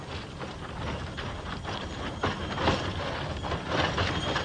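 Wooden cart pulled by a draught animal rolling along a dirt track: an irregular clatter of hoofbeats and rattling wheels and boards.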